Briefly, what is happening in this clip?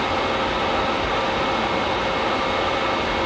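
Steady fan and air-conditioning hiss on an Airbus A350 flight deck.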